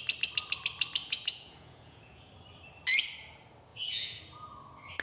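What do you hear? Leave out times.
A lovebird's long 'ngekek'.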